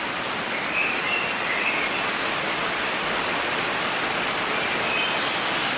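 Steady heavy rain falling, with a few faint high bird calls through it.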